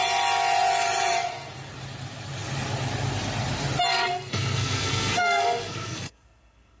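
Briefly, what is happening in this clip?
2800 class diesel locomotive sounding its multi-note country horn in a series of loud blasts, some long and several short, over the low rumble of its diesel engine as it approaches and passes.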